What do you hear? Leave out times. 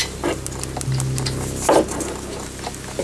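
A mug and a thin stirrer being handled on a desk: a few sharp knocks and taps.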